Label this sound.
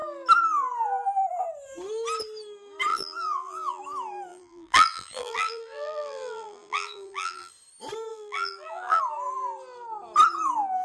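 dog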